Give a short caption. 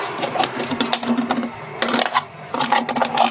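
Irregular run of light clicks and taps from small hard objects.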